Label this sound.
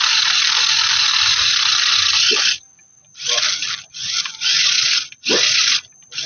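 RC car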